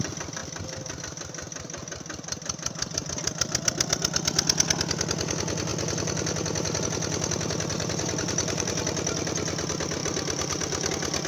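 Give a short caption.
Small engine of an RC two-wheel tractor model running with a fast, even putter.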